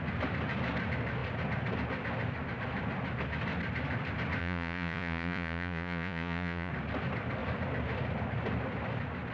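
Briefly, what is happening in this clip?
Steam locomotive running at speed, heard from inside its cab: a dense, steady rattle and clatter with a few sharp metallic clanks now and then.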